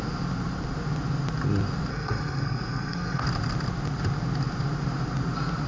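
A few scattered keystrokes on a computer keyboard, the sharpest about three seconds in, over a steady low hum.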